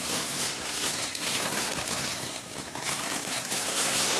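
Clear plastic packaging bag crinkling and crackling without a break as it is handled to pull a bundle of cotton dish towels out of it.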